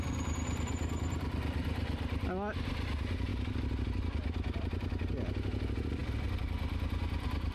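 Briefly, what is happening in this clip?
Yamaha Super Ténéré's 1200 cc parallel-twin engine running at low road speed as the loaded bike rolls slowly along a dirt street, a steady low drone whose note shifts a little a few times.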